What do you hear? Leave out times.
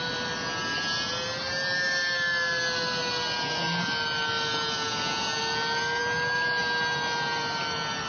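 Icon A5 RC model seaplane in flight, its motor and propeller giving a faint, steady whine.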